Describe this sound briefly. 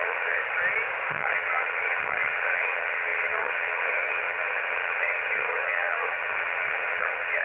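Voices on lower sideband on the 40 m amateur band, heard through an HF transceiver's speaker: garbled and unintelligible, cut off above about 3 kHz, with steady hiss behind them.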